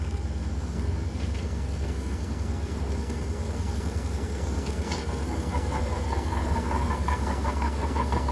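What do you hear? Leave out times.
Bulldozer's diesel engine running steadily.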